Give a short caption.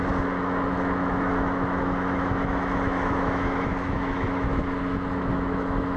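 Fiat Abarth 595's 1.4-litre four-cylinder exhaust droning steadily at motorway cruise. Heavy wind and road noise come through a microphone mounted by the rear number plate.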